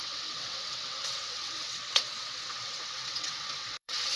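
Chopped onions frying in oil in a metal pot, a steady sizzle, with a single sharp click about two seconds in. The onions are at the stage of turning golden.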